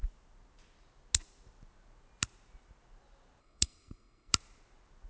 The sound of a switch "click clack"
Click, button, clack, hit, impact, short, switch